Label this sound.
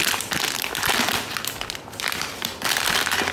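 packaging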